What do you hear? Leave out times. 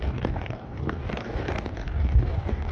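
Wind buffeting the microphone in irregular gusts, with rain pattering and scattered sharp ticks of drops.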